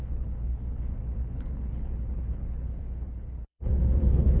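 Steady low drone of a Scania S500 truck driving, engine and road noise heard inside the cab. Near the end it cuts out for an instant and returns louder, with a faint steady hum over it.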